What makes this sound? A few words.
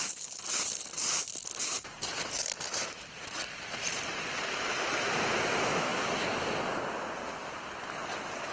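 waves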